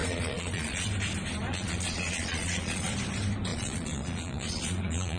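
A cat and a small dog play-wrestling on a tile floor: fur rubbing and claws scratching and scraping on the tiles in quick, irregular scratchy strokes, over a steady low hum.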